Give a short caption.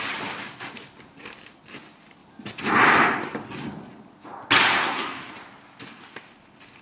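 Firewood being handled at a tarp-covered woodpile: an irregular clatter of split wood knocking together.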